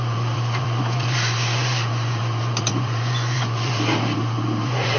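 Room tone: a steady low hum under a faint hiss, with a few soft clicks.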